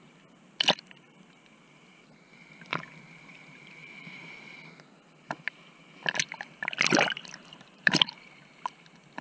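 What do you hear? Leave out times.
Water sloshing and splashing around a snorkeler's camera.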